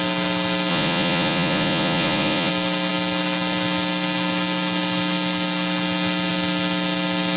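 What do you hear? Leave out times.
Steady electrical mains hum in the audio feed: a constant low buzz made of several fixed tones, with a faint hiss above it and nothing else.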